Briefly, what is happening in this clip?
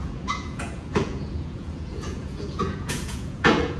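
Scattered metal clinks and knocks, about half a dozen of them, from fitting long-tube exhaust headers under a car.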